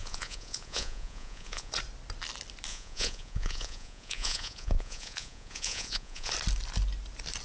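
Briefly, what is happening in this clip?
Slime being kneaded, folded and stretched by hand in a glass baking dish: a dense, irregular run of sticky clicks, pops and crackles, with soft low thuds as it is pressed against the dish.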